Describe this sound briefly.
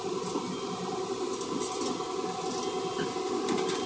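Hyundai Robex 215 tracked excavator's diesel engine running steadily as it works, with a few sharp knocks along the way.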